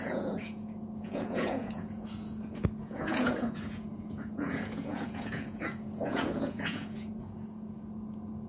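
Small dog growling and huffing in short bursts as it plays rough with a stuffed toy, with one sharp knock about two and a half seconds in. A steady low hum runs underneath.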